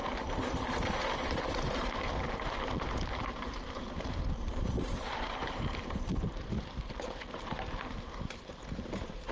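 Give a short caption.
Mountain bike rolling along a dirt trail: steady tyre and riding noise with frequent knocks and rattles from the bike over bumps, and wind rumbling on the microphone.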